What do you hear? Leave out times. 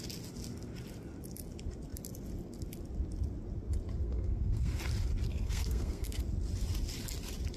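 Rustling, scraping and crunching of a work glove handling and turning a chunk of quartz ore close to the microphone.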